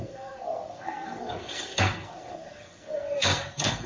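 A sharp click about halfway through, then two loud knocks in quick succession near the end, over faint low murmur.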